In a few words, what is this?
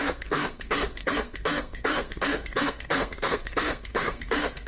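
power drill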